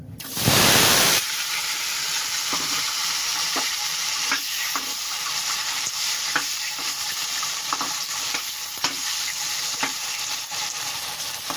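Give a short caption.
Cubed potatoes tipped into hot ghee in a metal kadhai.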